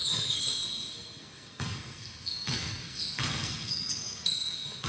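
A basketball bouncing on a gym floor, several thuds about a second apart, with short high squeaks of sneakers on the court.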